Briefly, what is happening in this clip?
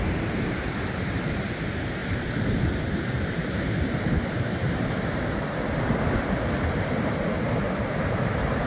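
Ocean surf washing onto the beach, with wind buffeting the microphone: a steady rushing noise with a low rumble.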